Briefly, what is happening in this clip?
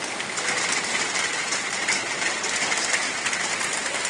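Heavy rain pouring onto a flooded street, a dense steady patter of drops splashing into standing water.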